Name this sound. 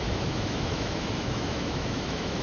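river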